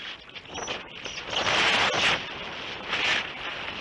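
Air rushing over the onboard camera of a Multiplex Heron model glider in flight, swelling in gusts, loudest about two seconds in and again a little after three seconds. No motor note is heard: the glider is gliding and slowly losing height.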